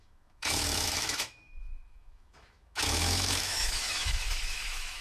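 Impact gun hammering on the 14 mm hex bolt at the bottom of a motorcycle fork leg, in two bursts: a short one about a second in and a longer one from about three seconds. The bolt, which holds the fork's damper piston, breaks loose.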